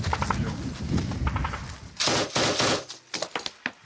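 Bursts of automatic gunfire from a machine gun: rapid sharp reports, with a long dense burst a little past halfway and scattered shots after it.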